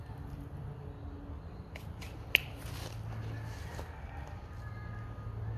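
A single sharp click about two and a half seconds in, with a few fainter clicks just before it, over a steady low rumble.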